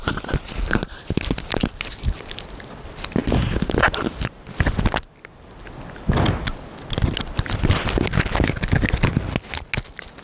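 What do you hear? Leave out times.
Fox chewing on a GoPro camera held in its jaws, heard from the camera itself: teeth crunching, scraping and clicking on the plastic housing in crackling bursts with short pauses.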